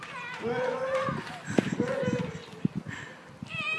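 High-pitched voices calling out without clear words, with a few sharp knocks in between.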